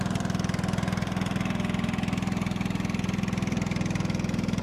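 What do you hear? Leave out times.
Small river boat's motor running steadily under way, a constant low drone with no change in speed, with water rushing past the hull.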